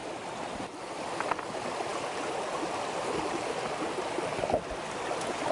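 Mountain valley stream rushing steadily over rocks, a continuous even water noise.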